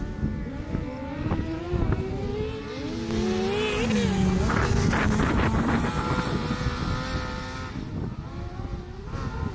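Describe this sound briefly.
Racing engine revving hard and easing off again and again, its pitch climbing and dropping through the gears.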